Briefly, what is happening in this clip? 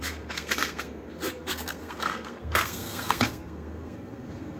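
A matchbox handled and slid open with several small clicks and scrapes.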